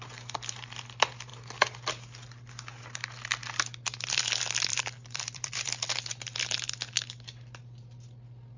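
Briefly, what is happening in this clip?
Crinkling and tearing of a foil blind-bag wrapper being opened by hand, with taps and clicks of the cardboard box.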